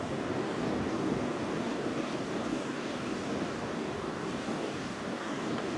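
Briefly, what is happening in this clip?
Baltic Sea surf washing steadily onto a wide sandy beach.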